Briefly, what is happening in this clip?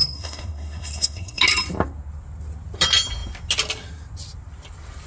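Metal hand tools clinking and clattering as they are sorted through.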